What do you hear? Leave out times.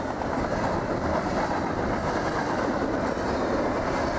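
Double-stack intermodal freight train's container well cars passing at speed close by: a loud, steady rumble of steel wheels on rail that keeps up without a break.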